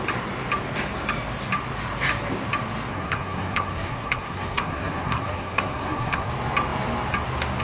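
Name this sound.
wall clock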